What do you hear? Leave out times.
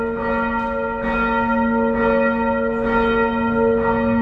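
Church bells of the Neumünster collegiate church in Würzburg ringing a peal.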